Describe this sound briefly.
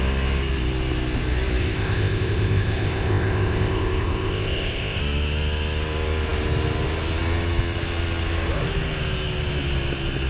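A few handling knocks and clicks.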